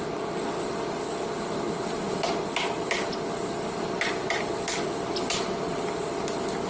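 Woodpecker tapping on a tree: seven sharp single knocks starting about two seconds in, in two quick runs of three and then one more, over steady background noise.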